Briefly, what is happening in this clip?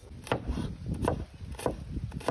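Cleaver chopping garlic on a wooden cutting board.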